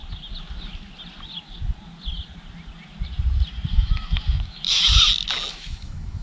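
A short splash about five seconds in as the hooked fish thrashes at the surface near the bank, over wind rumble on the microphone and faint high chirping.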